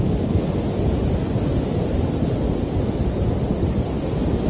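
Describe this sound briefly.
Ocean surf breaking and washing up a sandy beach in a steady rush, with wind buffeting the microphone as a low rumble underneath.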